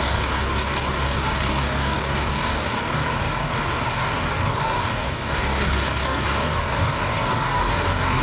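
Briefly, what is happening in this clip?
1995 International 4900 dump truck's diesel engine idling steadily.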